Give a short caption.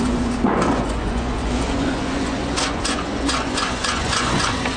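Street-stall ambience.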